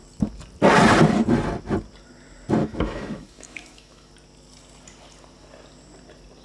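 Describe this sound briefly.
Close-miked eating sounds: lempeng flatbread being chewed, with mouth smacks and scattered clicks of the bread being torn and dipped in sambal.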